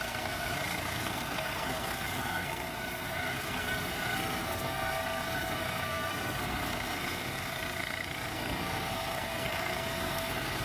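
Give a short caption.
Electric motor of a homemade lapidary drum sander running steadily, spinning an expandable rubber drum with a fine 9-micron diamond belt while a chrysocolla nugget is pressed against it for the final polish. The sound is a steady whine of several held tones over an even hiss.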